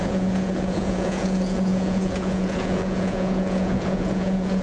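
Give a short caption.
Manx Electric Railway wooden electric tramcar running along the line, heard from inside the car: a steady humming tone over the clatter and rattle of the car on the rails, with frequent small clicks and knocks.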